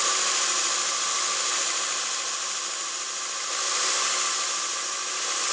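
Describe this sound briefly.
Bench belt grinder running with a steel golf wedge pressed against its abrasive belt, grinding and blending the wedge's sole into a C grind with a steady rasping hiss.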